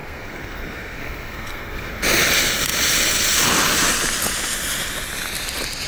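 Two small silver volcano firework fountains catching about two seconds in and spraying sparks with a steady, loud hiss.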